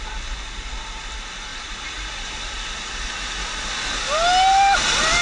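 River rapids rushing around an inflatable raft. From about three and a half seconds in, as the raft runs into white water, several people shout and whoop over each other and the water grows louder.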